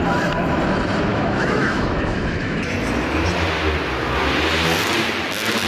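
Dirt bike being ridden over a dirt arenacross track, heard from an onboard camera: steady drivetrain noise and rushing air with a low rumble.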